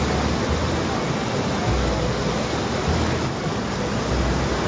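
Water rushing steadily, with wind rumbling on the microphone in gusts that come and go.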